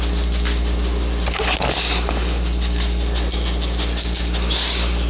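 A caged crow moving about on its wooden perch: scattered light clicks and taps, with two short rustles, about one and a half seconds in and near the end, over a steady low hum. The crow gives no call.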